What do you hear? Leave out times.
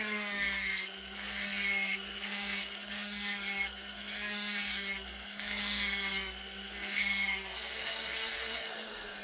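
Small handheld rotary tool whining as its bit carves and sands a wooden knife handle.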